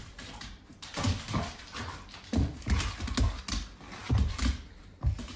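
A dog's paws thumping and clattering on a hardwood floor as it leaps and spins, in a string of irregular thuds.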